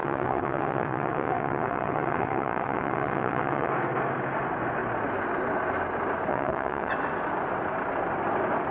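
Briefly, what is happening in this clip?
Small diesel locomotive of a narrow-gauge beach train running steadily.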